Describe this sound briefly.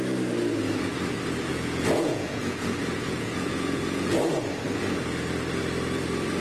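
2008 Suzuki B-King's 1340 cc inline-four running loud through a Two Brothers M2 exhaust with no power tips fitted.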